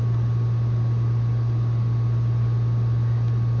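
Room tone: a steady low hum with faint hiss, unchanging throughout, and no distinct sound events.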